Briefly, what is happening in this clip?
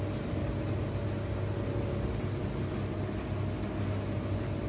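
Industrial shredder running steadily, its motor humming under a continuous grinding noise as the toothed cutting shaft chews into a large white block in the hopper.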